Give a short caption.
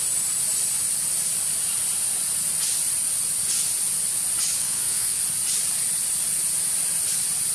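Steady high-pitched drone of forest insects, with faint short ticks now and then.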